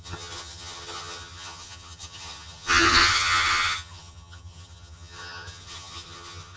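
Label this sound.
nose blowing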